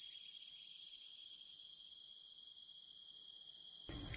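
Insects, crickets by the sound, trilling steadily in one continuous high-pitched tone, with nothing else heard.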